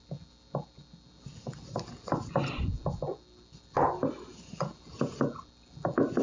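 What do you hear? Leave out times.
Irregular clicks, scrapes and light clinks of pliers and fingers working at a glazed ceramic bonsai pot standing in a stainless steel basin, as the tree is fixed in place in its pot.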